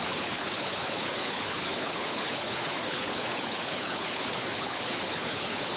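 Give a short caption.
Shallow rocky river flowing over stones and boulders, a steady, even rush of water through the riffles.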